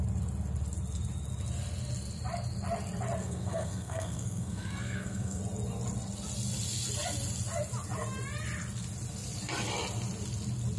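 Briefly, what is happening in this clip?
Butter sizzling gently as it melts and bubbles in a hot pan, over a steady low hum.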